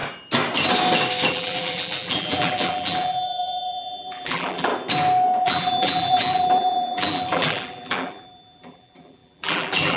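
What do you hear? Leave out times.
1976 Gottlieb Surf Champ electromechanical pinball machine in play: its score chimes ring in quick runs over a steady clatter of clicks and clacks from the flippers, bumpers and relays.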